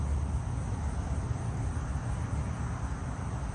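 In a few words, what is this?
cricket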